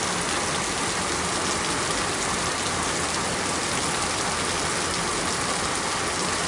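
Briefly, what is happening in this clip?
Steady rain: an even, unbroken hiss at a constant level throughout.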